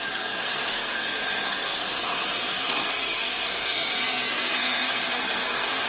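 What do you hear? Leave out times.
A 1,500-watt Mastercraft heat gun running steadily, blowing hot air onto a steak: a rush of air with a steady high whine from its fan motor.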